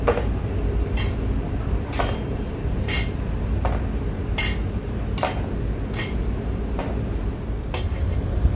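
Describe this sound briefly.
Metal tongs clicking against a steel pot lid and lumps of charcoal as burning coals are arranged on the lid.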